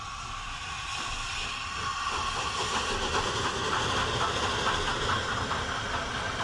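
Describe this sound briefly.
LNER Pacific steam locomotive on the move.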